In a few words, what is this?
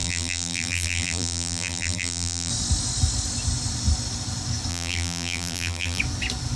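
duckling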